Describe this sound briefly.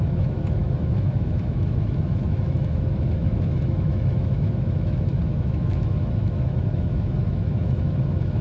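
Boeing 737-800's CFM56-7B engines at takeoff thrust, heard inside the cabin over the wing: a loud, steady rumble with a few faint steady hum tones over it, through liftoff and the initial climb.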